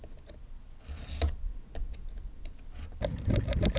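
Hobby knife blade cutting through stiff balsa wood along a steel ruler: a few light scrapes at first, then, a little past two and a half seconds in, a dense run of rapid crackling, scratchy strokes as the blade bites through the wood.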